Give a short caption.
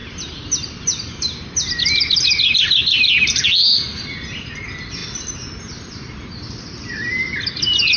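Birds singing.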